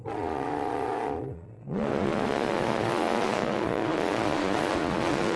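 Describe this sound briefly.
Monster truck engines revving hard at close range, with rising and falling pitch as the throttle is worked.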